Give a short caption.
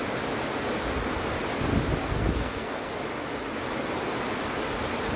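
Heavy rain pouring steadily as an even hiss.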